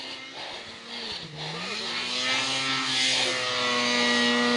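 Snowmobile engine running: its pitch drops briefly about one and a half seconds in, then climbs back and holds steady as the sound grows louder.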